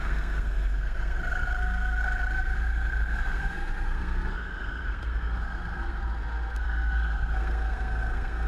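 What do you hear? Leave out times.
Go-kart engine running hard on track, its pitch sliding down and back up as it comes off the throttle for bends and accelerates out, with a heavy low rumble of wind and vibration on the onboard microphone.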